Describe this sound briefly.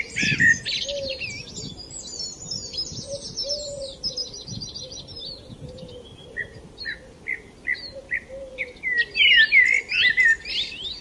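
Songbirds chirping and trilling in rapid, varied bursts with short lulls between them.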